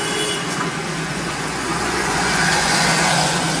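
Steady low hum of a 2009 Ford Focus's 1.8-litre four-cylinder engine idling.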